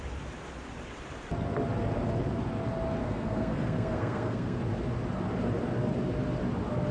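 Wind rumbling on the microphone over the steady rush of a shallow creek running over rocks. It jumps suddenly louder about a second in.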